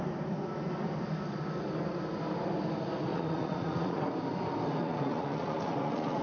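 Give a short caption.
Small birds chirping over a low background hum of distant trams.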